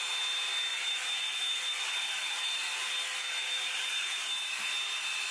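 Revlon 2-in-1 blow dryer and volumizer brush running steadily: a loud rush of blown air with a thin, steady high-pitched motor whine.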